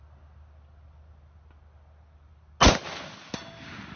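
A single shot from a scoped hunting rifle fired off a bench, almost three seconds in, its report trailing off in a long echo. A second, much smaller sharp click follows under a second later.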